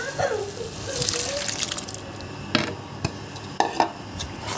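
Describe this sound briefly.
Boiled peas and their cooking water go into a kadhai of hot, oily masala, sizzling and splashing.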